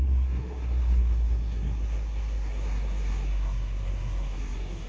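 Deep sub-bass from a stack of CLA-design subwoofer boxes: a low droning note left over at the end of the track, fading out slowly over several seconds.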